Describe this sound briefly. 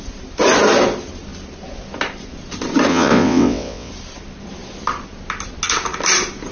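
Handling noise from a plastic speaker box and an aux cable.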